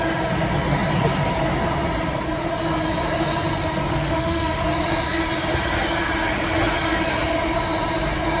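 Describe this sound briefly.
Container wagons of a freight train rolling past at speed: a steady rumble of wheels on rail, with steady ringing tones running through it.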